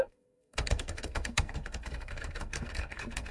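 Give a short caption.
A Maltese dog's paws mashing the keys of a Samsung laptop keyboard.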